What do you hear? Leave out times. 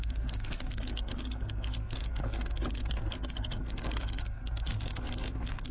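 Mountain bike riding down a rough dirt singletrack, heard from a bike-mounted action camera: a steady low rumble from the tyres on the ground, with constant rattling and knocking from the bike as it goes over the bumps.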